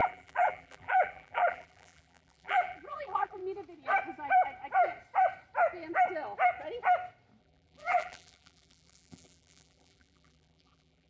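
A dog barking in quick runs of about three barks a second, with a short break between two runs and a single last bark about three-quarters of the way through.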